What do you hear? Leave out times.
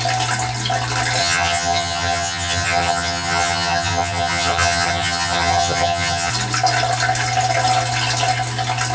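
KitchenAid KDTM604 dishwasher, heard from inside its stainless steel tub: water running steadily, with a constant low hum from the machine underneath.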